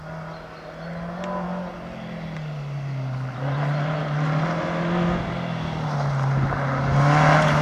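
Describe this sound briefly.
Renault 5 rally car's four-cylinder engine approaching at speed, its note rising and falling with throttle and gear changes.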